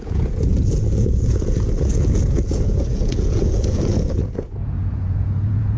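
Jeep Wrangler's tyres crunching and crackling over loose rock and gravel on a trail, with the engine running and wind buffeting the microphone. About three-quarters through it cuts off suddenly to a steady low hum.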